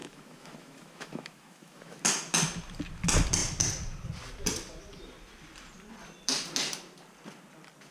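A series of irregular sharp clacks and knocks, about eight, some in quick pairs, with a heavy low thud around three and a half seconds in.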